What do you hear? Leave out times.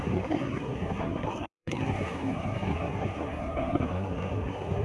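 Wind buffeting the microphone over the running outboard motor of a small boat towing this one, with water washing past the hull.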